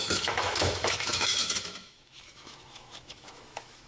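Small metal parts clinking and clattering for about two seconds, then only a few faint taps: thin metal shim plates and hardware being handled while shimming an engine mount.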